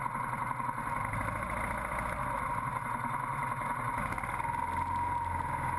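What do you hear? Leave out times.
Motorcycle engine running while riding slowly through city traffic.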